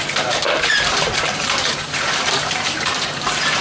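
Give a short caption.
A lever-action hand water pump being worked, with water pouring from its spout into a clay pot, and birds chirping.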